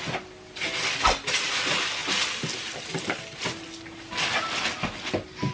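Rummaging through a drawer and a cardboard box: irregular bursts of rustling with scattered short knocks and thumps.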